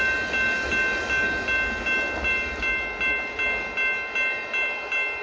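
Railroad grade crossing warning bell ringing steadily, about two and a half strokes a second, while the gates are still down after a freight train has passed. The faint low rumble of the departing train fades beneath it.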